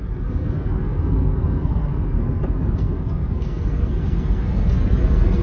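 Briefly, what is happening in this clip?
A car driving along a road, heard from inside the cabin.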